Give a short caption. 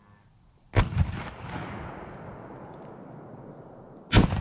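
Six shotgun shots from a Benelli.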